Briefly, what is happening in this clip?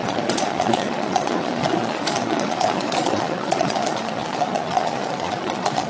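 Shod hooves of several carriage horses clip-clopping irregularly on a wet road, over the steady rumble of wooden-spoked carriage wheels rolling past.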